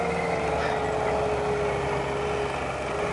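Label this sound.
track loader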